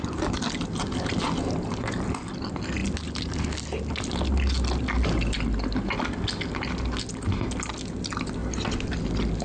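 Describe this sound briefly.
Eating sounds from two people chewing fried chicken: wet lip-smacking and many quick mouth clicks, picked up close to the microphone.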